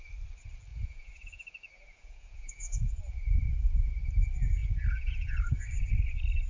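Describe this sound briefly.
Meadow insects, crickets, trilling steadily on one high note.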